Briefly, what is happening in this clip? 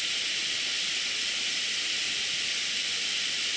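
Steady rush of river water pouring over a small weir and around rocks, an even hiss that does not change.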